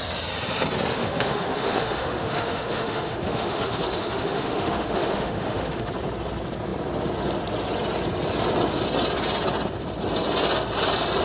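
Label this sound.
firework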